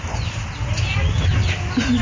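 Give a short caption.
Chickens clucking and chirping in short scattered calls over a low steady hum.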